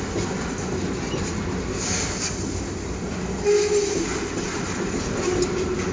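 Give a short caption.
Freight train of loaded ethanol tank cars rolling slowly past on track in poor repair: a steady rumble of wheels with clacking over the rail joints.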